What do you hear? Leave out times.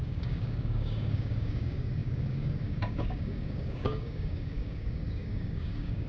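A motorcycle idling with a steady low rumble.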